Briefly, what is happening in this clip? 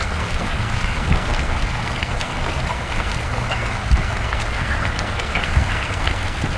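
Water from a Coalbrookdale cast-iron tiered fountain's jet spraying and splashing down onto its basins, a steady splashing hiss.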